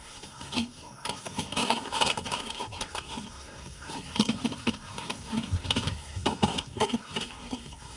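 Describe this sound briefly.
Irregular metal clinks, clicks and rattles of a kerosene hurricane lantern being handled, its base and wire frame knocked and jiggled.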